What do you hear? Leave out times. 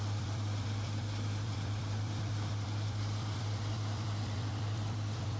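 Tractor-driven multi-crop thresher running under load while threshing, with the 55 hp tractor's diesel engine driving it. It makes a loud, steady low hum.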